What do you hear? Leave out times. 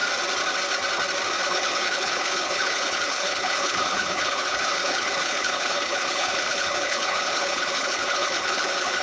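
1968 Suzy Homemaker toy washing machine running steadily on a wash cycle: its small battery-powered motor spinning the gears that drive the agitator.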